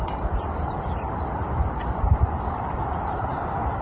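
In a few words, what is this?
spoon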